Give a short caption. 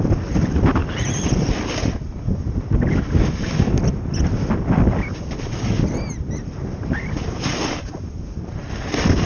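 Wind buffeting the microphone during a fast downhill run on snow, with the hiss and scrape of edges on the snow coming in repeated surges as the rider turns.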